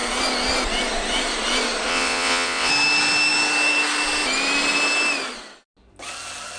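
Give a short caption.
A corded Makita handheld power tool running steadily on a wooden organ reed pan.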